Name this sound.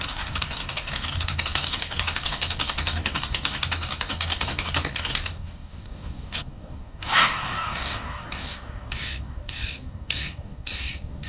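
toothbrush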